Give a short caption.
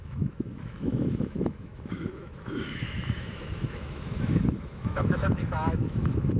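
Indistinct voices over a low, uneven rumbling noise, with scattered small knocks.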